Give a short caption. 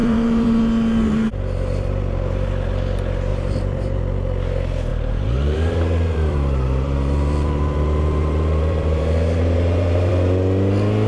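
2024 Kawasaki ZX-6R's inline-four engine under a rider, with wind noise.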